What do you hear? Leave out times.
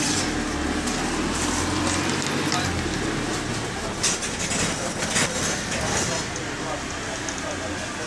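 Interior of a bus on the move: its engine and drivetrain running as a steady low drone.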